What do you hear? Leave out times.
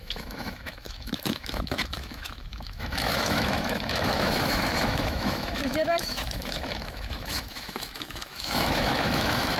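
Large plastic sheet rustling and crinkling as it is spread out and lifted over stony ground, in two long stretches.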